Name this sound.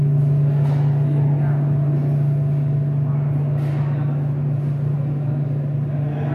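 bowl bell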